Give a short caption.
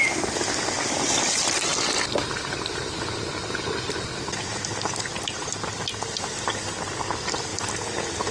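Cooking oil in a kadai bubbling and hissing, with scattered sharp clicks and taps.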